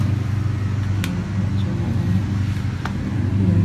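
Steady low mechanical hum of a running machine, with two sharp clicks about a second and three seconds in.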